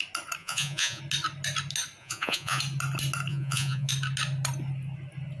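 Metal spoon clinking and scraping against a small glass cup as its contents are scraped out into a bowl: a quick series of light clicks, thinning out near the end. A faint steady low hum sits underneath.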